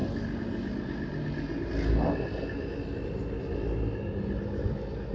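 Diesel engine of a long-hood American semi tractor running steadily as the truck pulls away at low speed. A loud truck horn blast starts right at the end.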